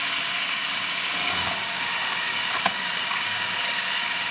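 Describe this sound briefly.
Electric food processor running steadily with its shredding disc, grating mushrooms into shreds: a constant motor whine, with a few short sharp knocks as the mushrooms are pressed down the feed tube with the pusher.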